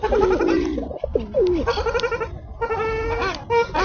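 Ruddy shelducks calling: a run of repeated honking calls, several falling in pitch and one held steady near the end.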